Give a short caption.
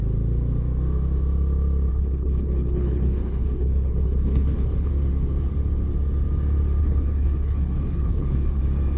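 A vehicle running at a steady cruising speed, heard mostly as a heavy, even low rumble of wind on the microphone, with a faint engine whine that wavers a little in pitch.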